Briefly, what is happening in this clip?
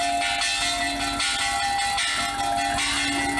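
Asturian bagpipe (gaita) playing, its steady drone and chanter notes setting in suddenly and sounding loud and continuous.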